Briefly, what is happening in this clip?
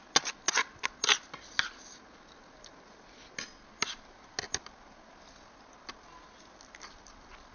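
Mealtime eating sounds of rice and red-bean curry: chewing.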